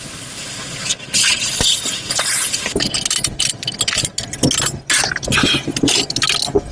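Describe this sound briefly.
Metalworking sounds.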